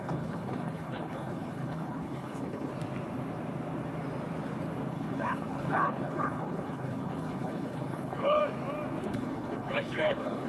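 Short shouts from voices on a soccer pitch during play, one burst about halfway through and another near the end, over a steady low rumble.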